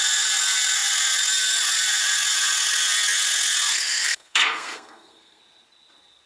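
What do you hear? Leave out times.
Angle grinder running on the steel chassis rail to grind off rivet heads, its whine shifting in pitch as it loads up and stopping several times between cuts.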